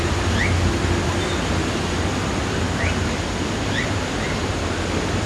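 Steady outdoor background hiss with a low hum under it, and a bird's short rising chirps repeated about once a second.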